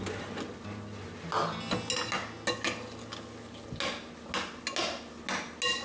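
Metal spoon stirring wet ingredients in a glass mixing bowl, clinking against the glass irregularly, with most of the clinks from about a second in.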